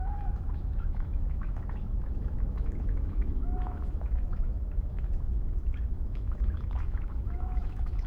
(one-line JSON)
{"title": "Muntjac Calls From The Hills, Malvern, Worcestershire, UK - Muntjac", "date": "2021-06-02 22:31:00", "description": "A Muntjac calls from the slopes of The Malvern Hills late at night. Recorded as an overnight event from my garden. The deer was about 500 metres away above the house. Rarely seen in the area but one visited us 2 years ago and was caught on our trail cam.\nMixPre 6 II. 2 x Sennheiser MKH 8020s and 2 x Beyer Lavaliers. This was an experiment with 4 tracks but only the Sennheiser tracks were used here.", "latitude": "52.08", "longitude": "-2.34", "altitude": "198", "timezone": "Europe/London"}